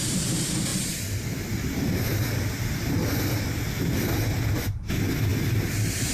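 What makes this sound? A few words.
spray gun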